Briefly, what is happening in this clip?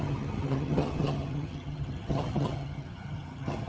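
A Fukui Railway F2000 'Fukuram Liner' tram rolling past close by on ballasted track, its wheels clicking over the rail joints.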